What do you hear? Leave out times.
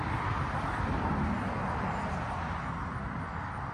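Road traffic: cars passing one after another, each swelling and fading over a steady low rumble.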